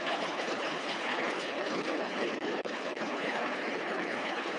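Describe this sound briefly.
Airbus A380's jet engines at taxi power, a steady, even rushing noise that neither rises nor falls.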